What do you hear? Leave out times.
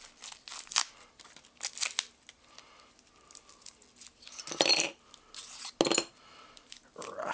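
Clear plastic wrapping crinkling and tearing as it is pulled off carbon fiber frame plates, in irregular rustles and crackles.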